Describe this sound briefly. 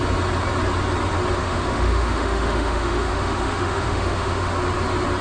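Steady mechanical hum over a low rumble, with a few faint steady tones and no distinct events.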